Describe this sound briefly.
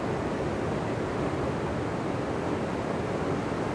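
Fast mountain river rushing steadily over rocks and riffles.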